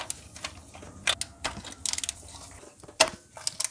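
Ratchet and socket undoing intake manifold nuts: faint scattered clicks and metallic clinks, with a short quick run of ratchet clicks a little after two seconds and a louder click a little after three.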